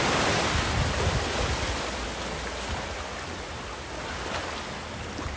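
A small sea wave breaking and splashing against granite boulders, then rushing up over the sand. The rush is loudest at the start and fades steadily as the water washes back.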